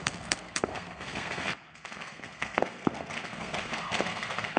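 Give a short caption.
Consumer fireworks: a long irregular string of sharp pops and crackles from firecrackers and small aerial bursts, over the hiss of spark-spraying ground fountains.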